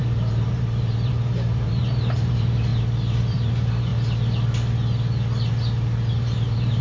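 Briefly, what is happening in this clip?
Chickens clucking and small birds chirping over a steady low hum.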